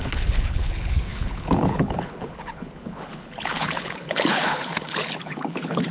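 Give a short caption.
Water lapping and splashing around a Native Watercraft Propel Slayer pedal kayak's hull, with a few short knocks.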